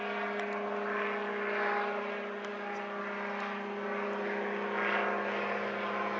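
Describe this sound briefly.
Powered parachute's engine and propeller droning overhead on final approach. The drone holds steady while its pitch slowly falls.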